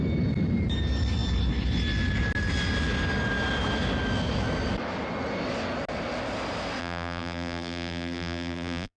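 Jet noise from a Shenyang F-6 (Chinese-built MiG-19) fighter's twin turbojets as it lands and rolls out. It is a loud, steady rush with high whines that glide slowly down in pitch. The sound changes abruptly twice and cuts off suddenly near the end.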